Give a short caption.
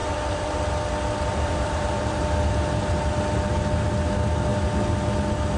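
Boeing 737 Classic full-flight simulator's rendered landing-rollout sound.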